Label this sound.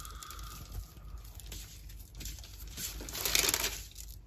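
parchment paper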